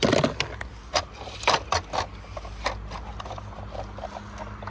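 A series of sharp knocks and clatters of hard objects: the loudest just after the start, then several more over the next few seconds, growing lighter and sparser.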